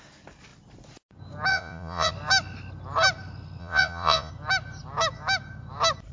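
Canada geese honking: a run of about a dozen honks, two or three a second, starting about one and a half seconds in, over a low steady hum.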